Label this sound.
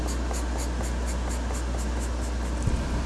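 marker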